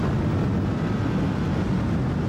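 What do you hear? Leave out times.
Honda CBR1000RR Fireblade's inline-four engine on its stock exhaust at expressway speed, under heavy wind rush over the microphone. The engine note climbs in several rising pulls, each dropping back at a gear change.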